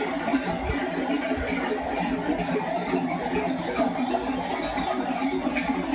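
A large flock of sheep moving along a paved city street, heard as a steady, dense din of the mass of animals.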